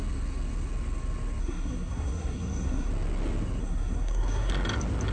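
Steady low rumble of a ship's engines and machinery, heard inside the wheelhouse.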